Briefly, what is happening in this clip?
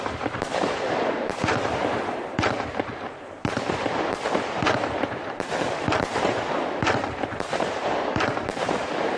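Weco Toxic 25-shot consumer fireworks cake firing its shots in a rapid series.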